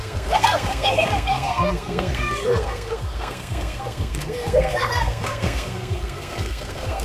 Bestensee, Pätzer Hintersee, lake ambience with kids at the bathing place
(Sony PCM D50, Primo EM172)